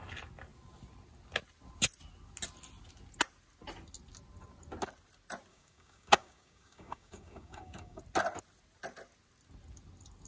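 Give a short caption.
Sporadic metallic clinks and knocks of hand tools being worked, over a faint low rumble that comes and goes.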